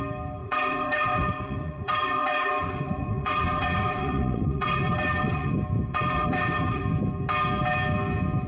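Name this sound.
church bell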